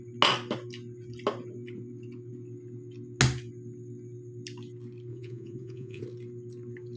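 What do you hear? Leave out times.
Metal spoons clicking and scraping against ceramic bowls and plates, with balut eggshells tapped and cracked, in a dozen or so sharp taps.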